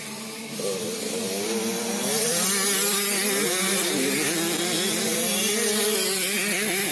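Several 65cc two-stroke youth motocross bikes revving through a corner, their engine notes overlapping and rising and falling with the throttle. There is a steady low hum underneath. It gets louder about half a second in and drops back near the end.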